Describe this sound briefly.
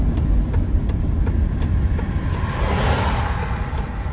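Car cabin noise while driving: a steady low road-and-engine rumble, swelling louder several times as the engine picks up or other traffic goes by.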